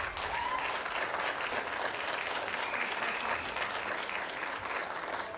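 Spectators clapping for a try in a rugby league match. The clapping starts suddenly and dies away near the end.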